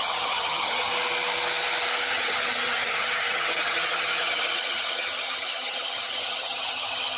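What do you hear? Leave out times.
Handheld electric polisher with a small foam pad running at a steady whine while buffing a plastic headlight lens with polish.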